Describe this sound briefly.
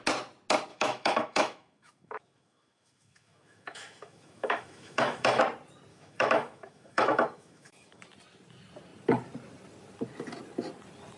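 Hammer striking a pine panel to seat it in the mortises of a wooden base.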